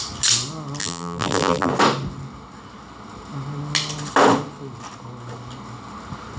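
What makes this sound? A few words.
terminal block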